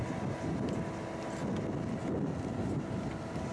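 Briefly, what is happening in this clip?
Steady roar of a homemade blast furnace running under forced air from an electric blower, with the blower motor's steady hum over it. Wind buffets the microphone.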